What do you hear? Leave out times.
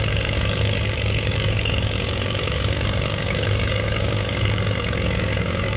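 Antique farm tractor engine running steadily with a low, even hum.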